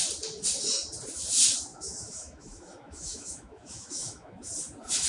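Marker pen writing on a whiteboard: a string of short scratchy strokes with small gaps between them.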